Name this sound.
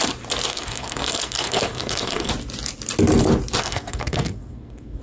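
plastic bag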